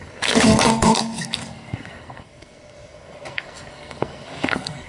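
A car tyre rolling onto a plastic toy hovercraft and crushing it: a loud burst of cracking, crunching plastic lasting about a second, with a brief creak. Near the end comes a second, much softer crunch.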